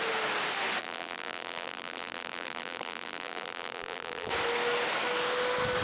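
Steady hurricane rain hissing on surfaces, with a thin tone that wavers and slides in pitch. Low rumbles, typical of wind gusts on the microphone, come in toward the end.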